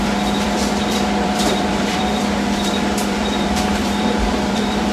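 A steady low hum, like a household appliance running, with a few faint light clicks scattered through it.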